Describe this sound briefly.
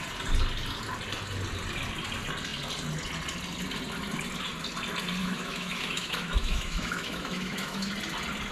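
Running water splashing steadily, with a few dull low bumps.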